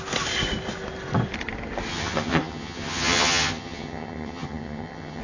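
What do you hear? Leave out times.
Handling noises in a car cabin: clicks and a few short soft rustles from hands working plastic parts on the dashboard and centre console.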